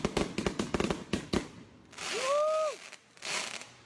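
Fireworks going off: a rapid string of sharp bangs for the first second and a half, then two hissing bursts, the first with a short tone that rises and falls.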